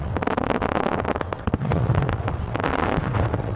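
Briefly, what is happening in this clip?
Fireworks display going off.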